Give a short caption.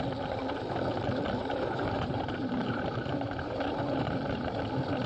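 Plarail battery-powered toy train's small electric motor running steadily, with its plastic wheels clicking over the track joints.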